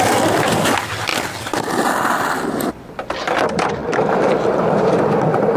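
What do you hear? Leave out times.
Skateboard wheels rolling over rough asphalt and paving, broken by sharp clacks of the tail popping and wheels landing, with a board grinding along ledges. Several separate skating clips follow one another.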